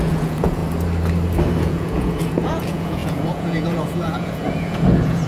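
A steady low mechanical hum, with scattered short knocks and faint voices over it.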